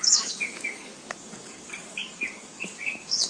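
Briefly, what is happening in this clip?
Small fresh fish being cleaned by hand against an upright iron cutting blade: scattered wet clicks, scrapes and knocks as they are worked and dropped onto a steel plate.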